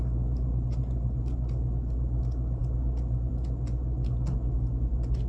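Pages of a paper sticker book being flipped by hand: soft, scattered paper ticks and clicks over a steady low hum.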